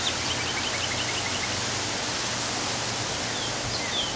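Steady outdoor background hiss with a faint low hum. Over it a small bird gives a quick run of short, high chirps in the first second and a half, then a few more scattered chirps near the end.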